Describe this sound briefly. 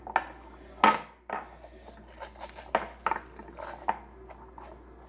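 Irregular clicks and knocks of fingers and a ball of slime against a bowl as leftover slime is picked off its sides.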